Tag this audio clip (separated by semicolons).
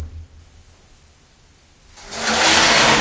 close; door; glass; open; plastic; rattle; shower; slam; slide